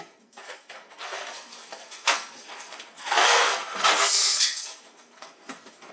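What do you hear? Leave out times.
Dry pasta pouring out of a cardboard box into a metal strainer, a rattling cascade of hard pieces on metal. A few scattered clicks come first.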